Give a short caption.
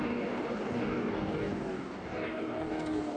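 Stock car V8 engines running at speed, a steady dense drone.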